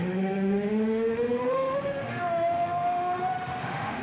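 Loud, drawn-out yelling voices: a long call rising steadily in pitch for about two seconds, then a higher note held level for over a second, over general club noise.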